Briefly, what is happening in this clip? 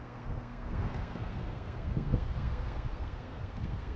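Wind noise buffeting the handheld camera's microphone outdoors, a loud, steady rushing rumble.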